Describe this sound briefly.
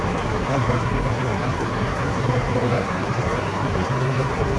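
Engine of a snow-clearing vehicle with a front plough blade, heard from inside the cab, running steadily under load as it drives and clears the snowy road.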